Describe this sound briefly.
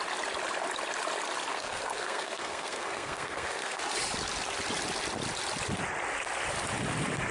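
Small mountain stream and waterfall running over rocks, a steady rushing and gurgling.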